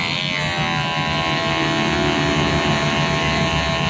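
Cordless electric hair clipper running with a steady buzz as its blade trims short faded hair around the ear and sideburn.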